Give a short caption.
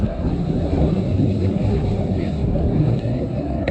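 Steady low rumble of a mountain bike ride on a wet gravel road: wind on the camera's microphone and tyres rolling over wet gravel, with a few faint clicks.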